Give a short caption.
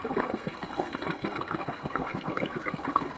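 Scuba diver breathing through a regulator.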